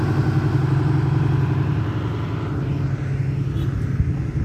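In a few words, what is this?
road roller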